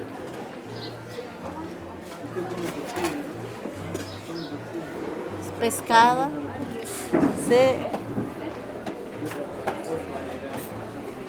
San Pedro La Laguna, Guatemala - Conversation in Tzutujil